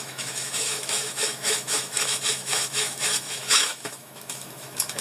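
Diamond painting canvas with its plastic cover being rolled backwards by hand to flatten it: repeated rustling, rubbing strokes, about two a second, with a short pause about four seconds in.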